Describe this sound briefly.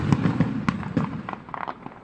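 Fireworks display, aerial shells bursting.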